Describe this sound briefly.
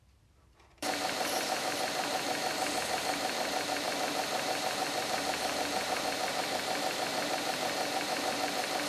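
A knife cutting small strips at a workbench in about a dozen short, separate scraping strokes.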